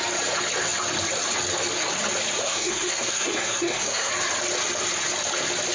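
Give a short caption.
Water from a small homemade rock waterfall splashing steadily into a garden fish pond.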